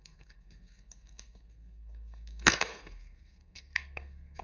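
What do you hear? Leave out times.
Hands unpacking a Kinder Joy egg.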